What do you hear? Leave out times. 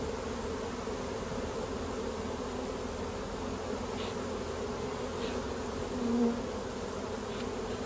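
Honeybees buzzing steadily around an opened hive, a dense, even hum, with a few brief louder buzzes now and then.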